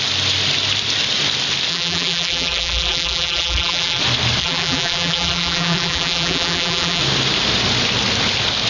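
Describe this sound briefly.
Heavy rain pouring onto a wet street and pavement, a steady dense hiss, with a low rumble coming and going underneath.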